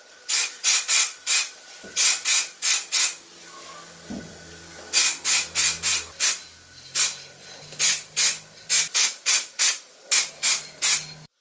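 Aerosol spray-paint can spraying in many short bursts, a quick hiss each, several half a second in runs, misting black paint onto a small metal part. The spraying stops abruptly near the end.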